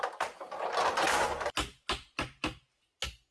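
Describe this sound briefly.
A hand tool striking wood in sharp, irregular blows, with short stretches of scraping in between.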